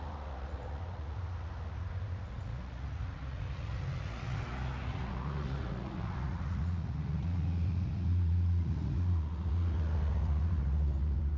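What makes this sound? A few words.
vehicle engine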